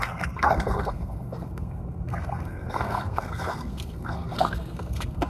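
Shallow water splashing and sloshing in irregular bursts as a person wades barefoot beside an inflatable paddleboard at the water's edge.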